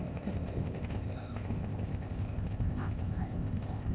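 Busy pedestrian street ambience: indistinct voices of passers-by over a steady low rumble.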